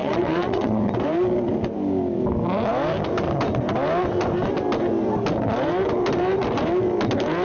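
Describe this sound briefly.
Several car engines revving hard and repeatedly, their pitch rising and falling over and over, with frequent sharp exhaust pops and bangs from two-step launch limiters.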